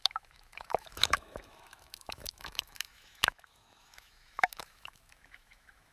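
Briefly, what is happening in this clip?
Sea water sloshing and gurgling around a camera as it dips in and out at the surface, muffled while under. Irregular splashes and sharp clicks run throughout.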